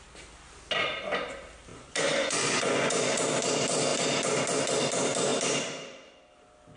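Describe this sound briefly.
A hammer striking a socket used as a drift to drive the seized bushing out of a Porsche 911's cast-aluminium rear trailing arm.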